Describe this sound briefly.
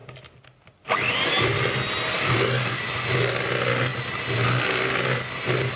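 Old electric hand mixer beating an egg-and-sugar batter in a plastic bowl.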